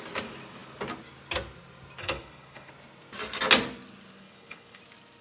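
Kitchen knocks and clatters of cookware being handled: a few sharp knocks about every half second, then a louder clatter about three and a half seconds in.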